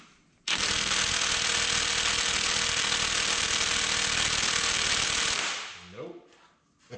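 Heavy 3/4-inch-drive impact wrench hammering steadily on a diesel cylinder head bolt for about five seconds, trying to break it loose, then stopping.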